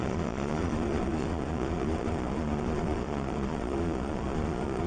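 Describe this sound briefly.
Interior of a 1998 New Flyer D30LF diesel transit bus underway.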